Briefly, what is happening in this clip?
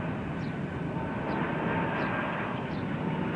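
Boeing 747-400's four turbofan engines on final approach to land: a steady jet noise with a faint high whine.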